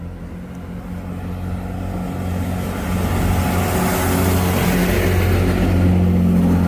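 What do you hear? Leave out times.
Class 166 diesel multiple unit pulling away from a station and passing close by.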